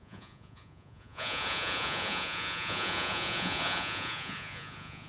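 Cordless drill boring into a plywood wall sheet. It starts suddenly about one and a half seconds in, runs steadily for about three seconds, then winds down with a falling whine.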